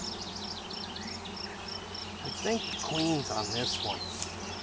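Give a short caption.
Honeybee colony humming steadily from an open hive as its frames are worked, audible but not loud, the hum of a colony that is not stirred up to defend its hive. A faint regular high chirping runs over it, with scattered higher chirps and a few low thumps.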